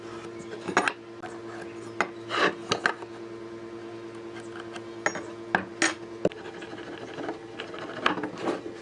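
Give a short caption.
Hand marking-out on pine boards: a metal speed square, pencil and marking gauge clicking and knocking against the timber and the bench, with some scratching as lines are drawn and scribed.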